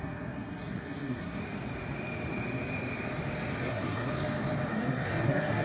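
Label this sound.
train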